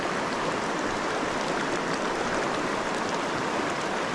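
Creek water running steadily over rocks, a constant even rush.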